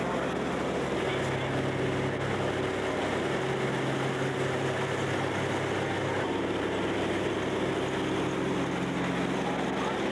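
Steady, loud drone of a propeller jump plane's engines heard from inside its bare metal cabin, with a constant low hum.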